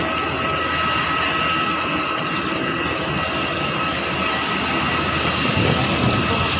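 Steady high whine of a parked jet airliner on the apron, with wind buffeting the microphone in a low rumble that gusts louder about five and a half seconds in.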